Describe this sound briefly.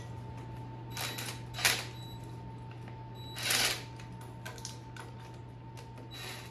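Scattered metallic clicks and clanks of a hand wrench turning a harmonic balancer puller on the crankshaft damper of a Chevy LT1 small-block.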